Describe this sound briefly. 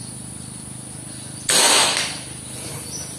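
A single shot from a 5.5 mm PCP T-Rex air rifle.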